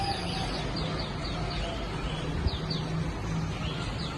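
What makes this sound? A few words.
bird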